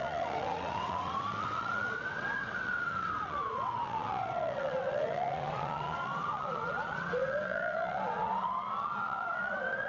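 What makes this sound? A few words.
siren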